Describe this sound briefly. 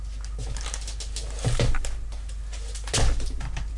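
A person moving about right by the microphone.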